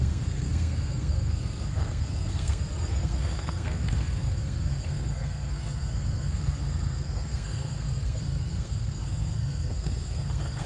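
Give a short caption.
Insects droning in two steady high-pitched tones, over a low rumble, with scattered light clicks and rustles of dry leaves.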